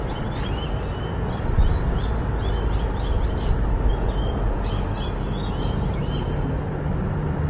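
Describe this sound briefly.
Outdoor suburban ambience heard from high up: many small birds chirping on and off, over a steady high insect drone and a constant low rumble of distant traffic.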